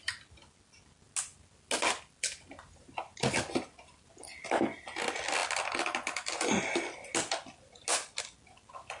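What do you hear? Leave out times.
A sealed hard-plastic package being worked open by hand.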